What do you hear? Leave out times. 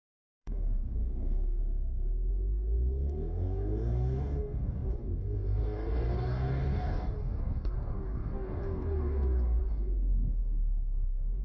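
Ford Mustang EcoBoost's turbocharged 2.3-litre four-cylinder heard through an MBRP Race cat-back exhaust, recorded at the tailpipe as the car accelerates. The exhaust note climbs and drops back with each upshift, over several pulls.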